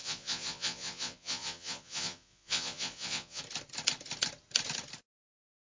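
Typewriter typing: a quick run of keystrokes, several a second, with a brief pause about two and a half seconds in. The typing stops abruptly a little after five seconds.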